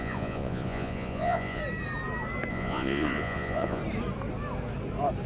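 Scattered voices and chatter of a watching crowd, with a steady low rumble underneath. A held high tone sounds for about two seconds midway.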